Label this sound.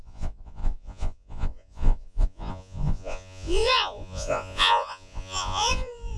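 footsteps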